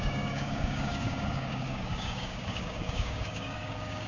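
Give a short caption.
New Holland TD590 tractor's diesel engine running steadily.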